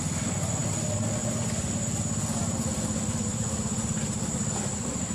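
Steady low rumble of an idling engine, such as a motorbike, running without change, with a constant high-pitched insect drone over it.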